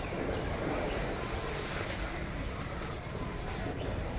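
Outdoor rural ambience: a steady low background noise, with a few short, high bird chirps about three to four seconds in.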